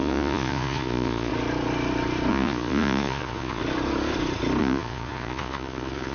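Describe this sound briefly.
Honda 400EX ATV with a 416 big-bore kit being ridden, its single-cylinder four-stroke engine revving up and falling off again and again as it is throttled and shifted through the gears.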